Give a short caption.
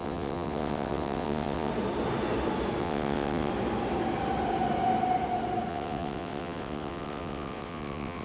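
Subway train on the rails.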